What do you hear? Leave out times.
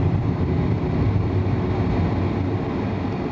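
Steady cabin noise inside an airliner waiting short of the runway: jet engines idling under a constant air-conditioning hum.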